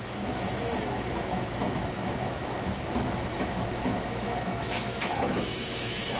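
Haas VF-4SS CNC vertical mill running while its side-mount tool changer carousel rotates through the tool pockets: a steady mechanical rumble and whir. About four and a half seconds in, a higher hiss and a couple of sharp clicks join it.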